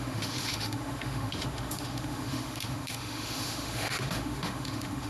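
Steady low hum with a few faint clicks and a brief rustle about four seconds in.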